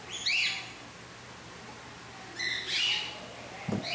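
A bird calling in short arching chirps, in bursts about two seconds apart, with a single dull thump shortly before the end.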